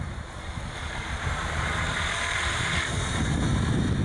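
Radio-controlled helicopter's motor and main rotor whining as it comes down to land, growing louder as it nears; it settles onto the grass about three and a half seconds in, where rotor wash adds a low rumble.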